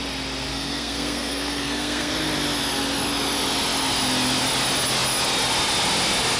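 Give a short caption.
Super stock pulling tractor's turbocharged, alcohol-burning engine at full throttle under load through a pull.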